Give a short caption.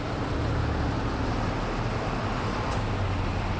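Bus driving past close by.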